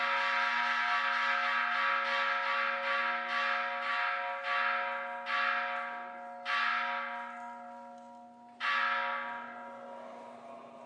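Buddhist bowl bell (kin) struck again and again, quickly at first and then more slowly with ever longer gaps. Each stroke rings out clearly and fades away.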